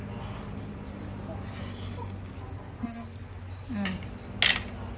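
A small bird chirping over and over, short high chirps about twice a second, over a low steady hum. A single sharp click about four and a half seconds in.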